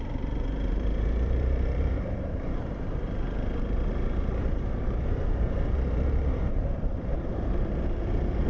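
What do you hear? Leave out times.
Hero Xpulse 200 motorcycle's single-cylinder engine running as the bike rides along a road, under heavy wind rumble on the microphone.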